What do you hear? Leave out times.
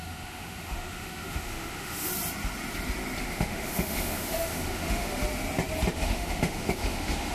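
Nagoya Municipal Subway 3050 series electric train pulling out and accelerating: its traction motor whine rises in pitch while the wheels clack over the rail joints.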